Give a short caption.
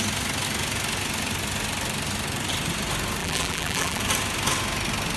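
Vegetable bowl cutter running steadily, its motor humming while the blades chop green vegetables in the spinning stainless-steel bowl, with scattered small ticks.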